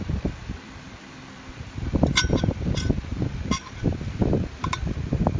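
Stainless-steel vacuum bottle and its steel tea-strainer insert being handled: about five light metallic clinks, each with a short ring, from about halfway through, over rustling handling noise.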